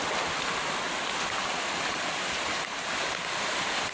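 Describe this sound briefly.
Shallow creek water cascading over stepped red sandstone ledges: a steady rushing splash.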